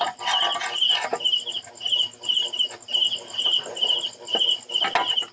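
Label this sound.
insect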